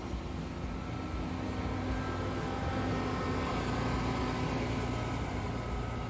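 Train passing close by: vintage passenger coaches rolling past on the rails, then a diesel locomotive at the rear of the train going by with its engine running, loudest about three to four seconds in.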